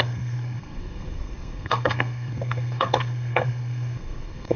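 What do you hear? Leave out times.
Scattered clicks of a computer mouse and keyboard at an irregular pace, some in quick pairs or small clusters. Under them is a low hum that comes and goes.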